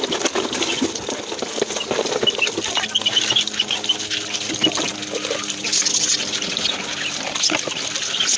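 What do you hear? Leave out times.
Water splashing and pouring as plastic poultry drinkers are rinsed and handled by hand, with plastic knocking and clattering.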